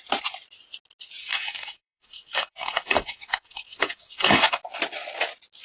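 Fingers picking at and peeling open the glued end flap of a small cardboard box: a run of short, scattered scratches and rips of cardboard, the loudest about four seconds in.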